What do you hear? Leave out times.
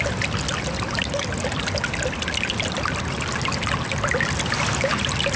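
Shallow rivulet trickling over sand and pebbles: a faint, steady babble of water full of small ticks.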